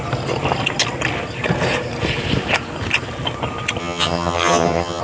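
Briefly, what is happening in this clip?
Close-miked eating by hand: wet mouth clicks, smacks and chewing on rice and fish.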